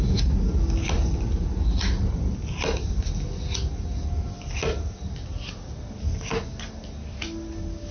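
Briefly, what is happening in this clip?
Tarot cards being drawn from the deck and laid down on a cloth-covered table.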